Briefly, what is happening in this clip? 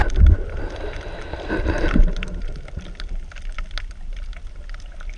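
Underwater sound picked up through a GoPro's waterproof housing: a muffled wash of moving water with gurgling.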